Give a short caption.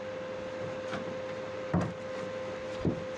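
Arc welding on steel roll-cage tubes.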